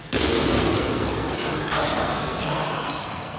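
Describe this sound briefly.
Table tennis rally: the ball clicking off rackets and table, with short high squeaks like shoes on a sports-hall floor.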